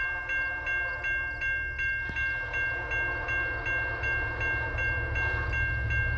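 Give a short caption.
Level-crossing bell ringing in even strokes while a VIA Rail passenger train behind an F40PH diesel locomotive sounds several horn blasts.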